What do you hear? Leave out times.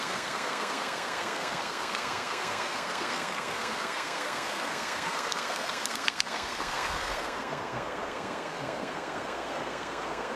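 Steady rush of shallow creek water running over a riffle, close to the microphone.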